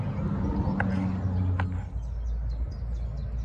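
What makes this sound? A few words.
vehicle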